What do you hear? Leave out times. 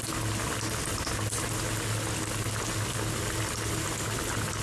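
Batter-coated potato bondas deep-frying in hot oil in a steel kadai: a steady sizzle and bubbling with scattered sharp crackles. A faint steady hum runs underneath.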